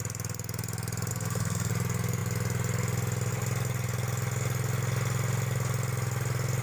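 Yamaha Mio GT scooter's fuel-injected single-cylinder engine idling steadily, its idle speed set too high, high enough to keep the rear wheel turning.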